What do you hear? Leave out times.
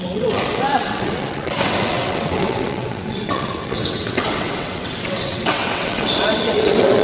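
Badminton rally in a large indoor hall.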